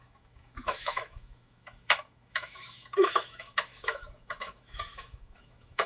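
Light clicks and knocks at irregular intervals from hands handling stuffed toys in a plastic toy car.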